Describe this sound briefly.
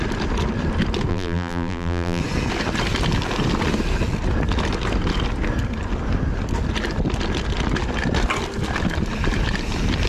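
Wind rushing over the microphone of a mountain bike riding a dirt trail, with tyre noise and frequent clicks and knocks from the bike over rough ground.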